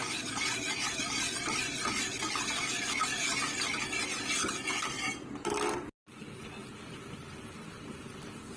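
Wire whisk stirring yogurt soup in a stainless steel pot: a steady swishing with light clinks against the metal as the mixture is stirred constantly to keep the yogurt from splitting. A short loud burst comes a little after five seconds in, then the sound cuts off abruptly and only a faint steady hiss follows.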